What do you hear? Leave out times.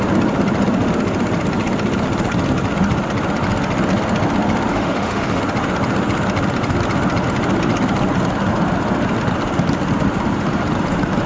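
A 7.5-inch gauge miniature railroad train rolling steadily along the track, its wheels making a continuous low rumble on the rails.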